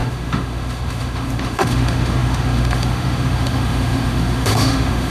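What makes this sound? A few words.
machine hum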